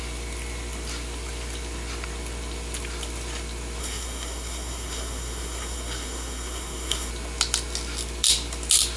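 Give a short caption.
Crab picking at and eating chips: scattered faint ticks and crunches.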